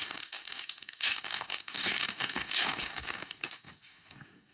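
Pokémon TCG booster pack wrapper being torn open and crinkled: a dense, crackly run of tearing and rustling that dies down after about three and a half seconds, leaving faint handling noise.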